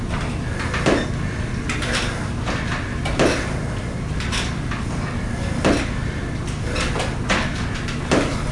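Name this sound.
footsteps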